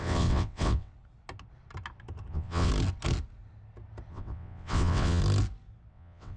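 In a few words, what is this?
cordless drill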